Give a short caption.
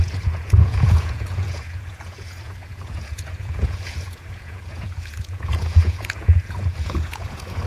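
Choppy water slapping and splashing against a sea kayak's hull and deck, with wind buffeting the microphone in irregular gusts.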